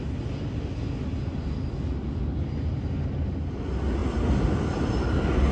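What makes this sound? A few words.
subway train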